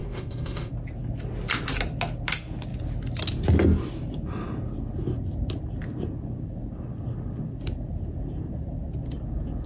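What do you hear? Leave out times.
Clear adhesive tape being handled, pulled and torn from its roll.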